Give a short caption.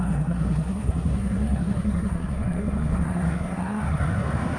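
Diesel locomotive engine drone as it pulls a train of covered hopper cars past, with the cars rolling along the rails.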